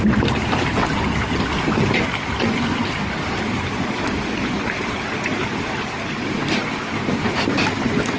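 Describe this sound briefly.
Water trickling steadily into a garden pond, with scattered crinkles and clicks from plastic fish bags being handled at the water's edge.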